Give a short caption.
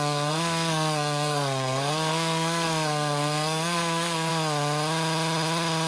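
Echo 2511T top-handle chainsaw's small two-stroke engine at full throttle cutting through a black walnut log.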